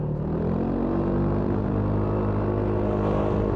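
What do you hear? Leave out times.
Kymco Downtown 350i scooter's single-cylinder engine through its stock exhaust, heard from the rider's seat. It runs at low revs on a light throttle.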